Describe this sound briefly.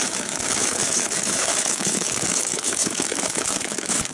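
Metallised foil snack bag crinkling and rustling continuously as it is handled and opened.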